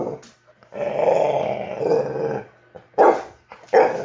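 A puppy growling for nearly two seconds, then barking sharply twice.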